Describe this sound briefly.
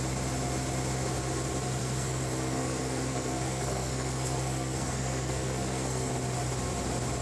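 Cessna 172M Skyhawk's four-cylinder Lycoming engine and propeller droning steadily on final approach, heard from inside the cabin, with the hiss of air over the airframe beneath it. The sound holds even, with no change in pitch.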